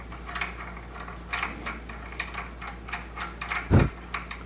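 Ratchet wrench clicking in short, irregular runs as cylinder head bolts are backed out, followed by two loud, dull thumps near the end.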